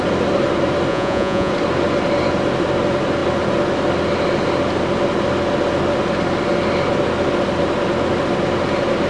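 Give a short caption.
Steady machine-like drone with a low hum and a few held mid-pitched tones, unchanging throughout.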